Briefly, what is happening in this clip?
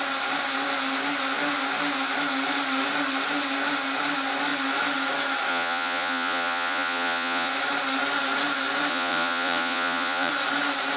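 High-speed blender grinding soaked almonds in water into almond milk.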